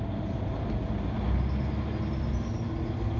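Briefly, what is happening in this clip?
Scania OmniCity single-deck bus heard from inside the cabin while driving: a low engine rumble under whining tones from the driveline that glide up and down in pitch as it picks up speed and eases off, with a few short knocks and rattles.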